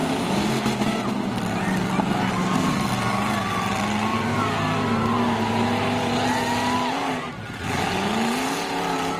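Several demolition-derby pickup truck engines revving hard and easing off, their pitch rising and falling.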